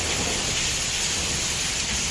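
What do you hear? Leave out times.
Heavy rain pouring down steadily in a thunderstorm.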